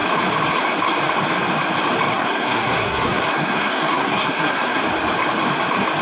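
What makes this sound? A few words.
rain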